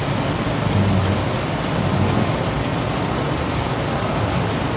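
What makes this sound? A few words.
crochet hook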